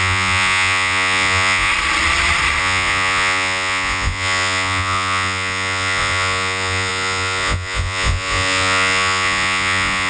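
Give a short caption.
Rotax Max 125cc single-cylinder two-stroke kart engine at racing speed, heard from the kart itself.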